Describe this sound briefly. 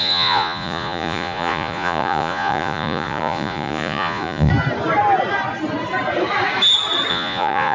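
Referee's whistle blasts over a wrestling hall full of overlapping voices.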